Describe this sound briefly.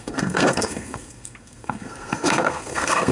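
Handling noise from a small circuit board being picked up and turned over.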